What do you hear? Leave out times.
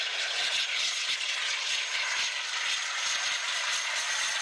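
A Class 52 'Western' diesel-hydraulic locomotive, with twin Maybach engines, approaching under power.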